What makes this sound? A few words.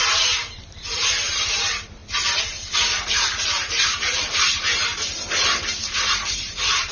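milking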